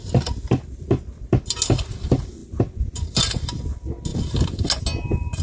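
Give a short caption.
Irregular clinks and knocks of hard objects being handled, the kind made by dishes and utensils set down and moved about.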